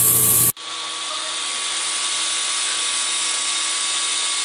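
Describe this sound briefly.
Tool-post grinder on a metal lathe grinding a ring held in the chuck, throwing sparks: a steady motor whine mixed with grinding noise.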